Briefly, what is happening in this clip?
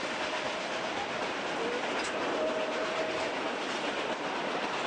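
Passenger train running along the track, heard from inside the coach: a steady rumble and clickety-clack of the wheels over the rails.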